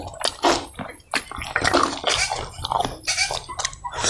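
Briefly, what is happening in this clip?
Close-up eating sounds of a person eating rice and chicken curry by hand: wet chewing and lip-smacking, a quick run of sharp clicks.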